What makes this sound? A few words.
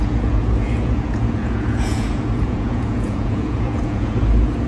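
background noise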